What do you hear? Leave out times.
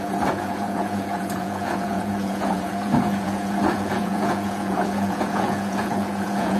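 Two front-loading washing machines, a Hotpoint Ariston and a Rainford, running their wash cycles: a steady motor hum over water sloshing, with frequent small knocks from the laundry tumbling in the drums.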